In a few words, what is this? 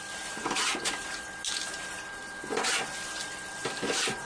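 cordless drill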